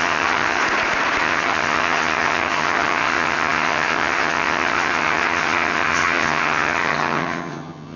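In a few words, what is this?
applause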